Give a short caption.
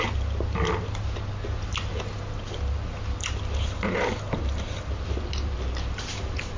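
Close-miked chewing and biting of spicy noodles and bok choy, with scattered short crunchy clicks.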